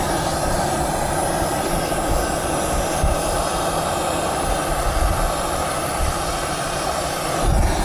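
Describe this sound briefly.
Oxy-fuel brazing torch on a copper suction-line joint: a sharp click.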